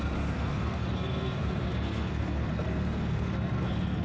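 Passenger bus passing close by and pulling away down the road: a steady, loud mix of engine and road noise with a low hum.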